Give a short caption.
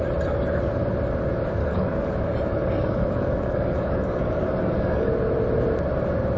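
Inside a moving car's cabin at highway speed: steady road and engine rumble, with faint voice sounds at times.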